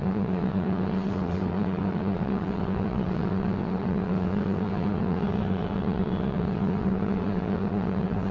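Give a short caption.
Steady low hum with an even background hiss, constant throughout: the room tone of a classroom during a pause, with no speech.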